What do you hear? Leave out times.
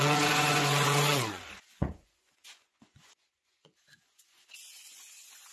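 Electric random orbital sander running on a wooden coaster holder.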